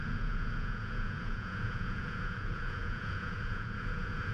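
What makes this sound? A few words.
truck exhaust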